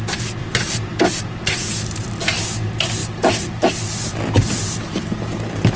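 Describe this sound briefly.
A steady low hum with scattered sharp clicks and taps.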